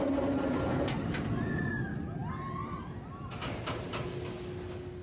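Bolliger & Mabillard sit-down steel roller coaster train running along its track with a loud rumble, strongest in the first second or so. Riders' voices call out over it, and a few sharp clicks come through before the sound fades toward the end.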